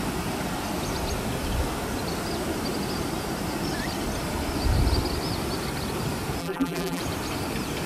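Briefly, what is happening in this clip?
Outdoor bush ambience: a steady hiss with faint, high, short chirping throughout.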